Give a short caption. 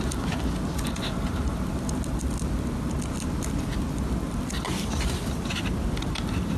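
Irregular small clicks, taps and light scratches of fingers handling a plasticard model building wall and its plastic-rod window frame.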